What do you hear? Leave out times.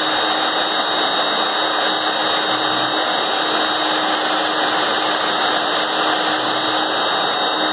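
Porter Cable 7518 router motor running at speed as the spindle of a CNC router, its V-bit engraving a design into a board: a steady high whine over a continuous rushing noise.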